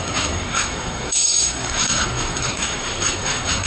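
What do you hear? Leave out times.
Small metal clamp and bolt hardware clinking and rattling as a plastic safety guard is fitted to an aluminium brush-cutter shaft, with scattered knocks and handling noise. One sharp click late on is the loudest sound.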